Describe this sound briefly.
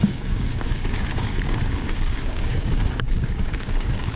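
Mountain bike tyres rolling over a gravel fire road with a steady crackle, and wind rumbling on the handlebar-mounted microphone.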